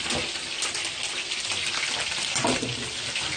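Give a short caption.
Meat sizzling as it cooks, a steady frying hiss with irregular crackles and pops of fat.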